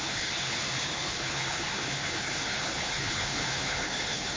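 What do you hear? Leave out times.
Sawmill band saw running and cutting mango wood boards, a steady machine noise with a high hiss of the cut that comes and goes as pieces are fed through.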